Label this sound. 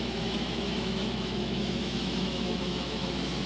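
race car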